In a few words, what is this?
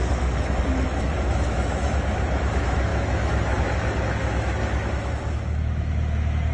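truck engine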